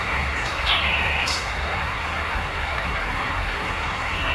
Rte de l'École du Tremblay, La Motte-Servolex, France - Près de la Leysse
Entre la Leysse et l'Avenue Verte. Un rossignol chante sous un grand platane.